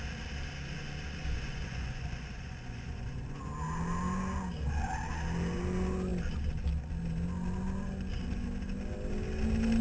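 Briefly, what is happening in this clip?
A car's engine is driven hard through an autocross course, its pitch climbing and falling again and again as the driver accelerates and lifts between cones. Tyres squeal briefly a few times.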